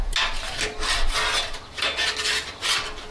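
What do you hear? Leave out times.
Metal spatula scraping across the oiled steel top of a Blackstone griddle in a series of short, irregular strokes, spreading the oil over the plate, with a faint metallic ring on some strokes.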